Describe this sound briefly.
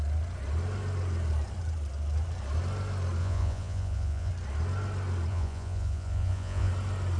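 Mitsubishi Pajero NP's 3.8-litre V6 idling roughly.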